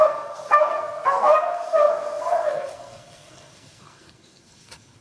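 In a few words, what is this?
dog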